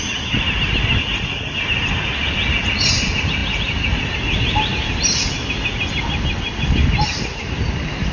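Outdoor ambience: a continuous high, rapidly pulsing chorus of calling animals, with a few short high chirps over a low rumble.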